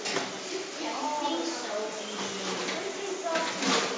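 Children's voices chattering indistinctly in a tiled bathroom, over a steady hiss of tap water running into a stainless-steel wash trough. Two sharp clatters, one just after the start and one near the end.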